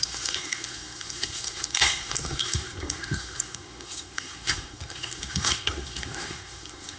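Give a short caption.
Hands pressing and kneading clear slime loaded with glitter, sequins and beads in a glass bowl, giving sticky clicks and crackles at irregular intervals.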